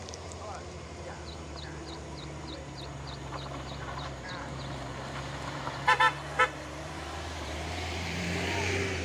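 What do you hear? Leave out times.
Vehicle engines labouring up a steep dirt climb.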